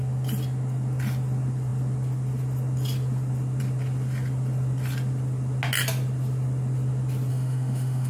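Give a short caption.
Steel spoon scraping and clinking against a steel plate while coating prawns in dry semolina.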